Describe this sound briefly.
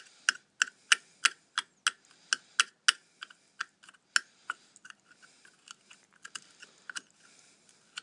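A metal spoon clinking and scraping against a small stainless steel cup while stirring and pressing cotton wads with hand sanitizer to make fire starters.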